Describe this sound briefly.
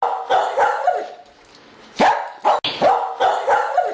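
A dog barking and yipping.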